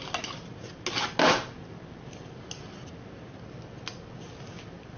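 Cardboard box rustling and crackling as a dog noses and paws inside it on a glass tabletop, with one short, loud scrape or rip about a second in.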